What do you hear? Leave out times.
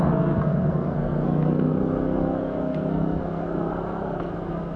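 Wind rushing over the microphone of a camera on a moving bicycle.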